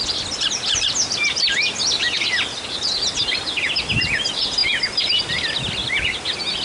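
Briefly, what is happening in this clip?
Songbirds singing in a dense, overlapping chorus of quick high chirps and trills, with no pause.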